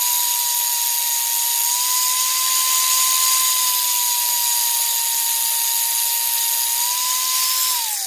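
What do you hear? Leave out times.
Electric angle grinder running with a steady high whine, its disc grinding the flared heads off the pins of a #40 roller chain so the pins can be pushed out to break the chain; the pitch dips slightly now and then as the disc bites.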